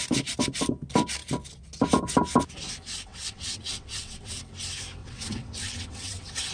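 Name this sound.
scrubbing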